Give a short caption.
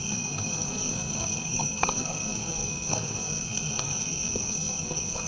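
Night insect chorus, a steady high-pitched trilling at two pitches, with irregular crunches and clicks from whitetail bucks eating feed from bowls near the microphone.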